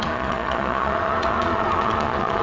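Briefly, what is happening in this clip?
HO-scale model train running along the track.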